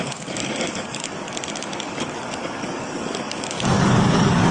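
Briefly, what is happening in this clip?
Handheld butane gas torch hissing as its flame is played onto charcoal in a small grill.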